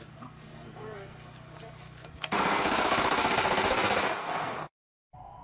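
A pistol fired fully automatic: one loud, continuous burst of rapid shots lasting nearly two seconds, starting about two and a half seconds in, after a quieter stretch with faint voices.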